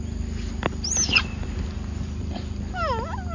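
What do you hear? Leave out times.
Young macaques calling.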